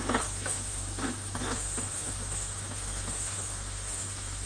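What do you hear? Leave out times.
Kaisi ultrasonic cleaner running with knife parts in soapy water: a steady low buzz under a sizzling hiss from the bath.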